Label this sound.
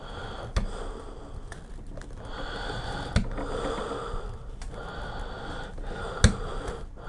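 breathing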